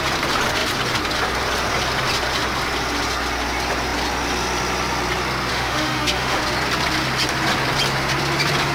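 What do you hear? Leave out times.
New Holland T6050 tractor engine running steadily under load as the tractor drives over rough ground.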